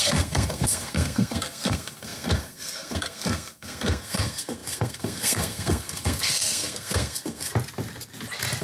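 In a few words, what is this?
chest of drawers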